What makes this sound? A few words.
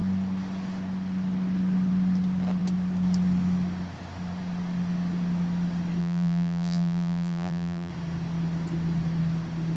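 hum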